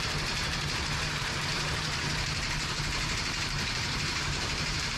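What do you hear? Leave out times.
Hay mow bale conveyor running, its chain rattling steadily along the steel track as it carries small square hay bales, under a constant hum.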